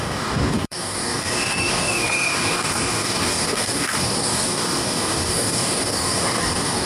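Steady outdoor background hiss that cuts abruptly about half a second in and resumes. A couple of light clicks follow, around two and a half and four seconds in, as a person climbs into a car's driver's seat with the door open.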